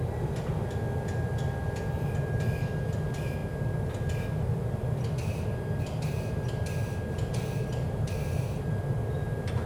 langenfeld, steel factory
industry hall - recording inside a factory for steel production of the company Schmees - here: general atmosphere
soundmap nrw/ sound in public spaces - in & outdoor nearfield recordings
Langenfeld, Germany, 22 July